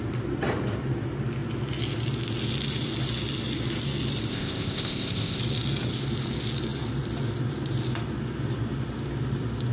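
Food frying in a hot pan: a sizzling hiss that swells about one and a half seconds in and dies down about six and a half seconds in, over a steady low hum.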